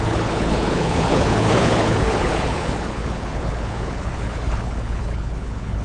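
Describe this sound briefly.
Ocean surf.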